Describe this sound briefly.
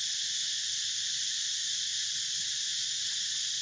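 Loud, steady, high-pitched chorus of insects droning without a break.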